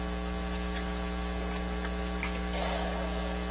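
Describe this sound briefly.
Steady electrical mains hum with a ladder of harmonics, a buzz carried in the audio feed, with a couple of faint clicks.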